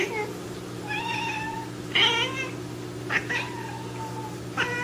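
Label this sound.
cat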